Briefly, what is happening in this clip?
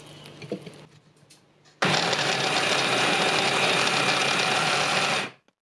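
Braun hand blender's mini chopper attachment mincing cold raw chicken into paste.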